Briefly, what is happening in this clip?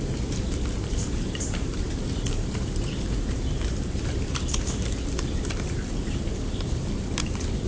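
Snow soundscape: a steady low rumble with sparse, faint crackles and ticks scattered over it.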